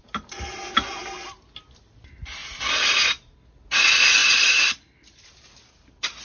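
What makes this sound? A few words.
aerosol spray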